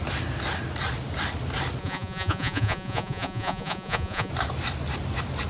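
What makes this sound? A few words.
paintbrush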